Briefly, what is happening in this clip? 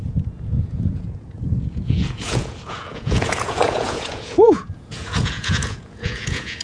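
Scattered rustling and water noise while a hooked lake trout is worked up beside a kayak, over a low rumble.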